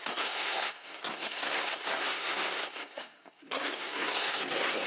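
Thin 4-mil plastic greenhouse sheeting crackling and crinkling in two long stretches, with a short lull about three and a half seconds in.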